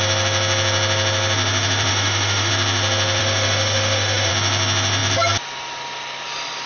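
ACO-318 45 W aquarium air compressor running with a steady, loud mains-frequency hum while it supplies air assist to a laser cutting nozzle. It cuts off suddenly about five seconds in, leaving a fainter steady hum.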